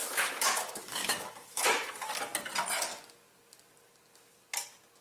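Metal scraping and clanking as the Dodge 4.7 L V8's cylinder head, exhaust manifold still bolted on, is worked loose and lifted out of the engine bay, for about three and a half seconds; a single sharp knock about four and a half seconds in.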